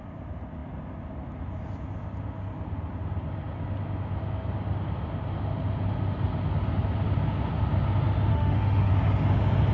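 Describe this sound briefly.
Union Pacific diesel locomotives at the head of a freight train approaching: a low engine drone that grows steadily louder.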